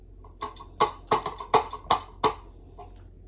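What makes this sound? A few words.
clicks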